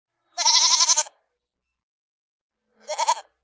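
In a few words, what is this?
animal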